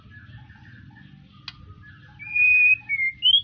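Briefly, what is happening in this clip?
Young white-rumped shama, just out of its spotted juvenile plumage, singing varied whistled and sliding phrases broken by three dense, harsh chattering bursts.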